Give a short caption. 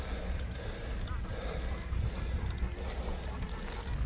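Wind buffeting a bike-mounted action camera's microphone as a steady low rumble, over the noise of fat tyres rolling on a dirt road during a climb.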